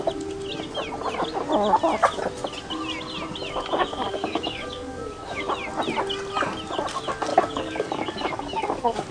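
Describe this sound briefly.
A flock of chickens, roosters and hens, clucking and calling as they feed, many short calls overlapping, with frequent short clicks among them.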